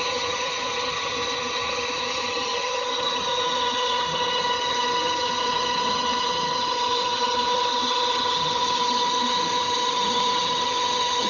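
Electric potter's wheel motor running at a constant speed: a steady whine of several pitches held together, growing slightly louder about three seconds in.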